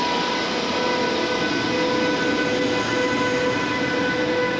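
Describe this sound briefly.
Locomotive-hauled passenger train moving along the platform: a steady rumble of wheels on rail with a high whine of several steady tones over it.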